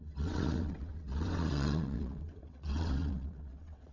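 Old pickup truck engine revving up in repeated bursts, each climbing in pitch, three times with a fourth starting at the end. It runs through a loose, hanging exhaust.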